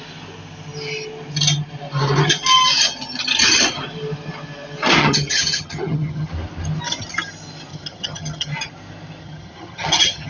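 JCB long-boom excavator running with a steady low engine hum, with scattered metallic clinks and knocks as its bucket works in the rock and mud at the bottom of a well; the loudest knock comes about five seconds in.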